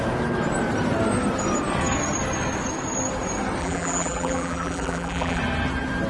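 City traffic noise with a distant siren wailing, its pitch slowly rising and falling, twice.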